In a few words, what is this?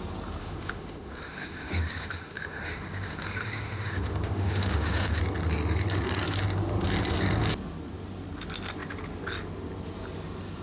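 pepper grinder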